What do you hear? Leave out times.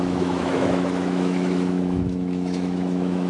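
A small engine running steadily at an even pitch, with wind buffeting the microphone and water lapping.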